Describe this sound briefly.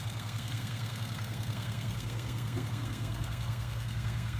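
Battery-powered electric motor driving the crankshaft and flapping wings of a homemade ornithopter mechanism, running with a steady low hum.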